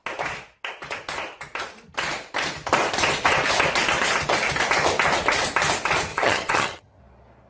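A small group of children clapping by hand: scattered claps at first, building into steady, dense applause about two and a half seconds in, then cutting off suddenly near the end.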